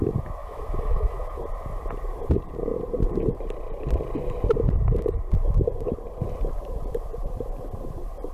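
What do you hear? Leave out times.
Muffled underwater rumble picked up by a camera in a waterproof housing, with many short, sharp clicks and knocks scattered through it.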